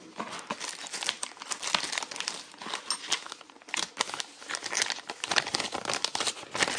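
Plastic packaging bag crinkling and rustling as it is handled and lifted out of a small cardboard box, a dense run of irregular crackles.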